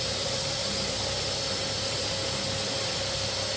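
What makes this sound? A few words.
motor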